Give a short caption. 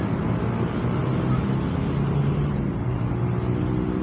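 A motor engine running steadily, a low drone whose pitch drifts slowly up and down.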